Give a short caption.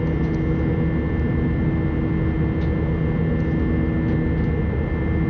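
Jet airliner's engines running, heard from a window seat inside the cabin: a steady drone with a few steady hums and a high whine over it.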